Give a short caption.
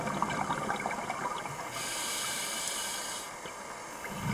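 Scuba diver breathing underwater through a regulator: a short hiss on each inhale.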